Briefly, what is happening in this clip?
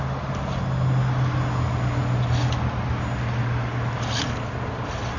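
Traxxas TRX-4 Sport RC crawler's electric motor and drivetrain humming steadily as it crawls up a tree stump, with its tyres scraping and knocking on the wood.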